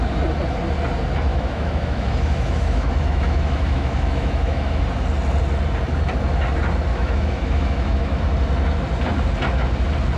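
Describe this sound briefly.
Heavy excavators' diesel engines running with a steady deep rumble, with a few short sharp sounds over it.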